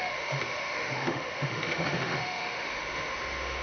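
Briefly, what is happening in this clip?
Philips electric mixer's motor running with its beaters churning thick choux-pastry dough, a steady whine with scattered knocks.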